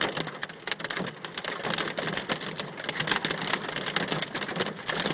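Hail and heavy rain pelting window glass: a dense, irregular clatter of sharp clicks over a steady rain hiss.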